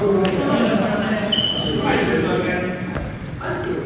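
Indistinct voices of several people echoing in a large gymnasium, with a sharp knock about half a second in and a brief steady high tone about one and a half seconds in.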